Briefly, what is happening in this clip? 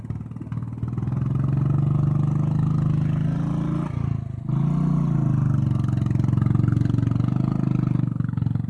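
Royal Enfield Bullet 500's single-cylinder engine running and revving up and down repeatedly as the motorcycle rides over a muddy, rocky track.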